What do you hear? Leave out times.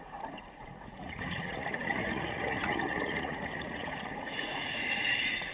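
Scuba regulator breathing heard underwater: two long exhalations of rushing, gurgling bubbles.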